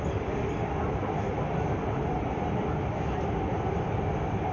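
Madrid Metro Line 12 train heard from inside the passenger car while running between stations: a steady, even noise of the wheels on the rails and the moving car.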